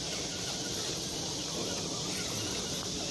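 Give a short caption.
Night insects chirring steadily in a high, even band, over a low rumble, with a few faint clicks.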